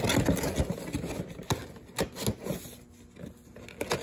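Cardboard boxes being handled: irregular taps, knocks and light scrapes of cardboard against cardboard, with a quiet pause about three seconds in and a few more taps near the end.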